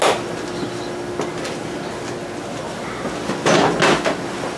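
A short knock just after the start, then two louder scuffing or sliding noises about four seconds in and a click near the end: someone moving about and handling things in a small room.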